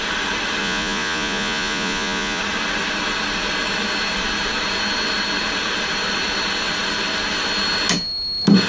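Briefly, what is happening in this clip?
Old CRT television with no station tuned, hissing with static from its speaker over the steady high-pitched whine of its line-output transformer.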